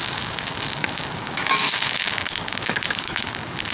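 Irregular sharp crackles and pops from hot oil in a cast iron skillet over a wood-burning Solo Stove, with a metal spatula scraping and clinking against the pan as the last touton is lifted out.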